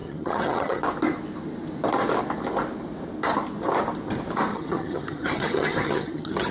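Heavy black fabric rustling and bunching as it is handled and pushed into place at a sewing machine, in irregular bursts, with small sharp clicks and knocks against the machine.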